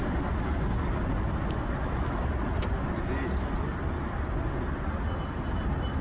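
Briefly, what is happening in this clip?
Indistinct voices of a crowd over a steady low rumble, with no single voice standing out.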